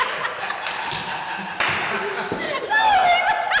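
Women laughing hard, breaking into loud, high-pitched shrieks of laughter about three seconds in, with several sharp hand claps in the first two seconds.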